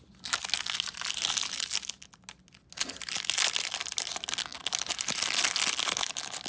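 Crinkly foil blind-bag wrapper crackling as it is handled and worked open by hand, with a brief pause about two and a half seconds in.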